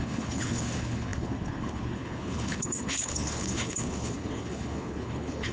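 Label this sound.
dog tag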